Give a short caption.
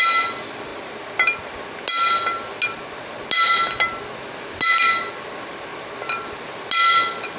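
Hammer striking a copper punch to drive a new bushing into the center drive pulley of a John Deere 4400 combine. About a dozen irregularly spaced blows, some light and some heavier, each with a short metallic ring.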